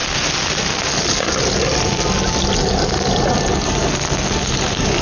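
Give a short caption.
Chopped red peppers sizzling in hot oil in a steel sauté pan, with a few light knocks as the pan is moved on the burner.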